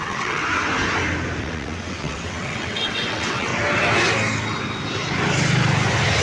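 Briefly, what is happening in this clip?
Road traffic: vehicles passing by on a road in several slow swells of engine and tyre noise, over a steady low engine hum.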